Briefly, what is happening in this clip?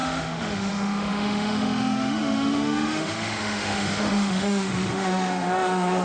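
Classic Mini's four-cylinder engine revving hard through a slalom run, its pitch repeatedly climbing and dropping as it accelerates, shifts and brakes for the cones.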